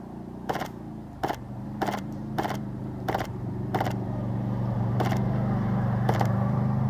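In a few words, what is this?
airsoft rifle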